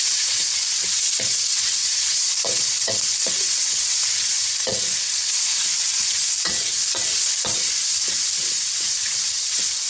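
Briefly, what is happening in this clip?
Minced pork and garlic sizzling in a hot wok as a metal spatula stirs them, with frequent sharp scrapes and clacks of the spatula against the pan over a steady hiss of frying.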